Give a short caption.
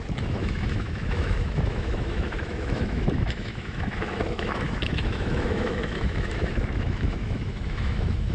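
Mountain bike descending a dirt trail at speed: wind buffeting the handlebar-level microphone over tyre noise on loose dirt and rock, with irregular knocks and rattles from the bike over bumps.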